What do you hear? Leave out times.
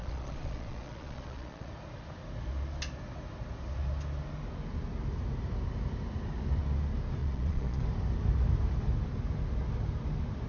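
Low rumble of a vehicle driving slowly over a rough dirt and gravel road, heard from inside the cab, with a couple of brief knocks over bumps.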